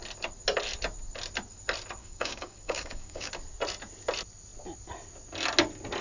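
Ratchet wrench clicking in short runs, several clicks a second, as a hood hinge bolt is worked loose. A steady high insect trill runs behind it.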